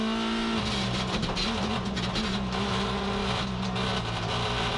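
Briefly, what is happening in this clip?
Mini John Cooper Works WRC rally car's turbocharged 1.6-litre four-cylinder at full stage pace, heard from inside the cabin.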